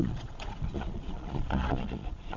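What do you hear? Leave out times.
Canoe being paddled into a headwind on choppy water.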